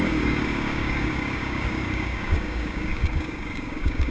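Yamaha dirt bike's single-cylinder four-stroke engine running at fairly steady revs on a rough trail, with a few low thumps from bumps in the second half.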